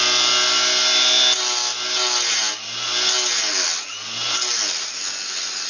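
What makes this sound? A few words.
chop saw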